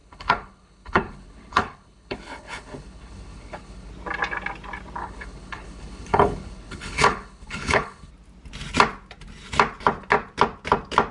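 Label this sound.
knife chopping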